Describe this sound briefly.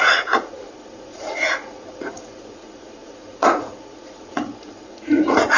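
Kitchen knife cutting boiled pork on a wooden cutting board: irregular knocks and scrapes of the blade against the board.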